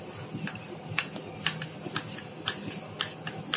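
A wooden rolling pin rolling maida dough flat on a stone counter, back and forth, with light clicks about twice a second under a soft rolling rumble.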